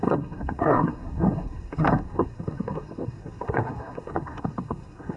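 Irregular knocks and rattles on a small fishing boat, coming in short clusters about every half second to second.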